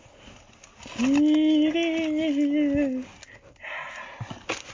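A man's drawn-out, wavering 'ooooh' of delight, about two seconds long, starting about a second in, rising at first and falling off at the end. Light rustling and crinkling of packing paper and card packs around it.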